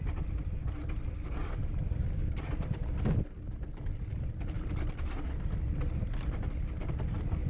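Mountain bike descending a steep, rough trail: a steady rumble of tyres and wind on the microphone, broken by frequent knocks and rattles from the bike over the ground.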